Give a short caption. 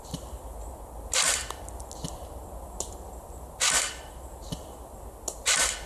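Snow Wolf SW-02A CQB airsoft electric Barrett M82A1 replica firing single shots in a slow test string.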